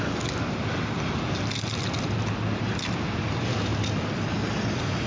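A Jackall Rerange jerkbait's hooks being worked out of a large bass's mouth by hand, giving a few short crackling clicks about half a second, one and a half and two and a half seconds in. Under them runs a steady low hum of background noise.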